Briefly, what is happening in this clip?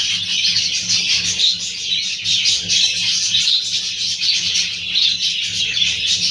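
Budgerigars chirping and chattering continuously, many high chirps overlapping with no break. A faint steady low hum runs underneath.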